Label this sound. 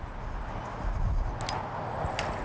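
engine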